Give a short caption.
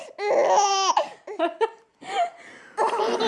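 A baby laughing hard while being tickled on the tummy.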